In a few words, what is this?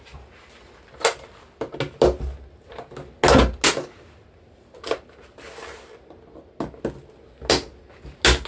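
keyboard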